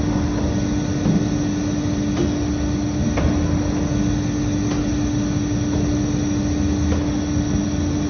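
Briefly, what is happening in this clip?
Nicolas Correa L30/58 CNC bed milling machine running during an automatic tool change: a steady hum with a constant low tone and a faint high whine, with a faint click now and then.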